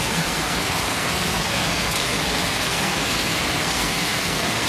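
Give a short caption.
Steady rain falling in an even hiss, with a few sharper drop ticks now and then.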